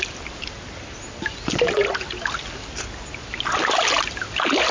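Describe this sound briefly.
Stream water splashing and sloshing in a series of short, irregular bursts, from hands working fish pieces in a metal bowl of water and legs wading through the shallow stream.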